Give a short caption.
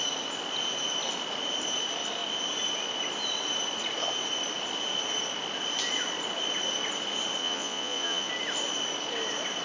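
Outdoor ambience under trees: a steady high insect drone over a general hubbub with faint distant voices.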